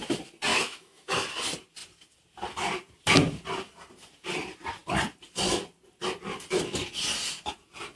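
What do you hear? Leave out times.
A Rottweiler makes rapid, repeated breathy play noises while playing with a rubber toy.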